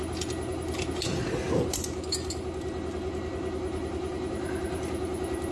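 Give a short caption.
A steady motor hum runs throughout, with scattered sharp metallic clinks and knocks as tools work at the engine's crank pulley.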